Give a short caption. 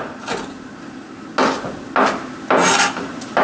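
Chef's knife chopping red bell pepper on a cutting board.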